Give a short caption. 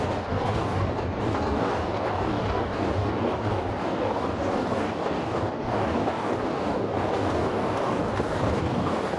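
A vehicle driving along a road: a steady engine rumble under heavy wind noise buffeting the microphone.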